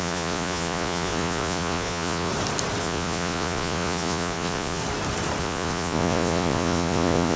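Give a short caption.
Steady rain falling, with gentle thunder rumbling low underneath.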